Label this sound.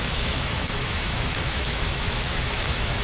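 laptop parts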